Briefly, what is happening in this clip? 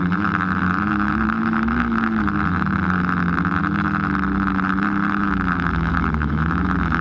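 Camera drone's electric motors and propellers whirring steadily overhead, their pitch wavering up and down as the drone adjusts its flight, with a constant airy hiss.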